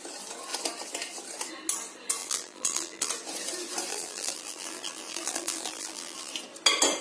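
Wire whisk stirring a thick mix of instant coffee, sugar and warm water in a glass bowl, its wires scraping and clinking steadily against the glass. A louder clatter comes near the end.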